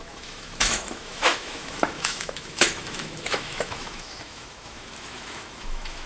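A bicycle being handled and walked out, heard as a series of sharp clicks and knocks about half a second to a second apart, the loudest at the very start. A dull low thump follows about five and a half seconds in.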